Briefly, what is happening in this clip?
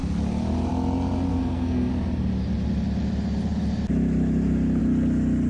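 ATV engine revving up and down as it drives through deep water on a flooded trail, with water splashing around the machine.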